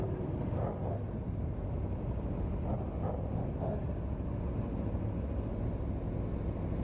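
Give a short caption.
Aprilia RSV4 RF motorcycle ridden at speed: steady wind rush over the microphone with the V4 engine running underneath.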